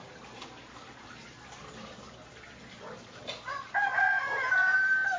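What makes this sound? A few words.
rooster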